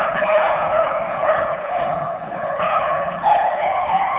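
A pack of beagles baying while running a rabbit, their voices blending into one continuous chorus. A bird's short, high chirps repeat about every half second over it.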